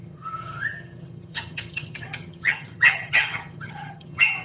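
Pug puppy giving one short rising whine, then a rapid run of short high yaps, getting louder toward the end.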